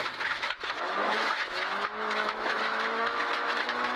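VW Golf 16S rally car's Oettinger 16-valve four-cylinder engine heard from inside the cabin, accelerating hard. The revs climb, drop briefly at a gear change about two seconds in, then climb again, over steady gravel and road noise.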